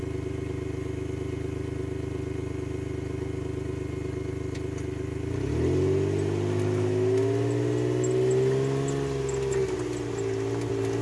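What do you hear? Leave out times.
Utility vehicle's engine running at low speed.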